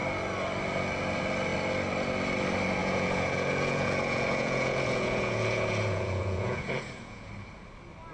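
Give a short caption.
Antique tractor engine working hard under load as it pulls the weight sled and puffs black smoke.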